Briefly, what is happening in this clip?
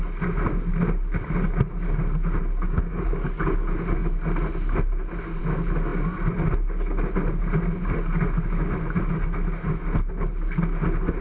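Loud, steady rush of wind on the camera and water streaming past the hull of a Cherub skiff sailing fast downwind, with a constant low rumble.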